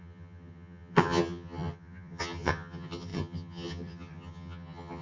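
Cardboard camera box being opened by hand: a sharp click about a second in, then scattered clicks, scrapes and rustles of cardboard as the lid is worked loose and lifted off.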